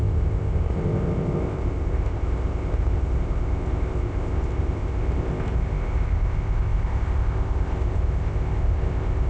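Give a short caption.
Honda PCX160 scooter's single-cylinder four-stroke engine running under way, its note dropping and rising several times as the throttle opens and closes.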